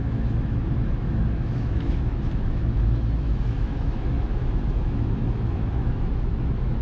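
Nissan car driving, heard from inside the cabin: a steady low rumble of engine and road noise.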